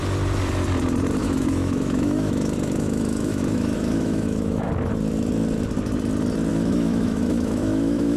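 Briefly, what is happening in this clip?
Beta Xtrainer two-stroke dirt bike engine running on and off the throttle, its pitch rising and falling as the rider works it.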